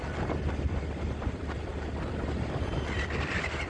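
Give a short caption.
Motor scooter running at riding speed: a steady low engine and road rumble with wind on the microphone.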